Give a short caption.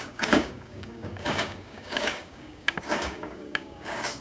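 Chef's knife chopping carrots on a plastic cutting board.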